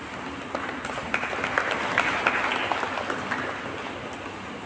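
Brief audience applause: scattered hand claps start about a second in, swell, and die away by about four seconds.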